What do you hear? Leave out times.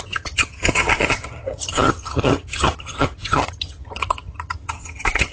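Thin-walled clear ice cubes being bitten and chewed: a rapid, almost continuous run of sharp cracking and crunching, with a few short pauses.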